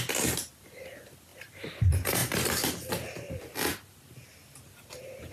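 Hands sorting through small cardboard team cards, with bursts of rustling and clicking and a thump about two seconds in.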